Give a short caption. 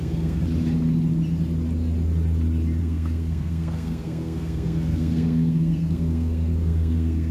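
A low droning tone.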